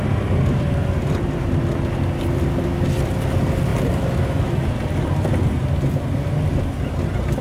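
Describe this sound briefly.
Truck engine running steadily.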